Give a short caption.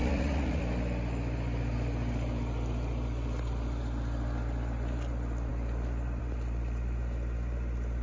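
Zetor 4340 tractor's diesel engine working under load, pulling a three-furrow plough through the soil.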